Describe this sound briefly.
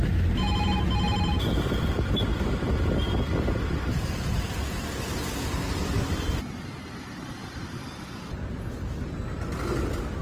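Auto-rickshaw engine and street traffic noise.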